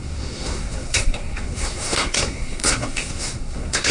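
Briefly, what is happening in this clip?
Small wrench clicking and scraping against the flame sensor's mounting screw and the furnace's sheet-metal burner box, in irregular metallic clinks, as a tight screw is worked loose.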